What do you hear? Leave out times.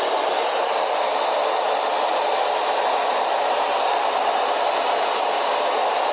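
Radio static: a loud, steady hiss from a receiver's speaker, with no tone or voice in it.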